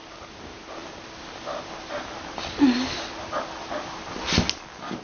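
Two dogs, a puggle and a dachshund–German shepherd mix, playing with balls on carpet: scuffling and panting, a brief low whine about two and a half seconds in, and a sharp thump near the end.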